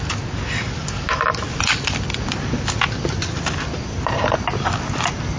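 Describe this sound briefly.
Crab shells cracking and clicking as raw crabs are broken apart and handled on a wooden board.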